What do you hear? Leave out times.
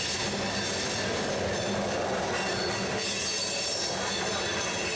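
Loaded coal hopper cars of a CSX freight train rolling past, a steady heavy rumble of wheels on rail with high-pitched wheel squeal that comes and goes.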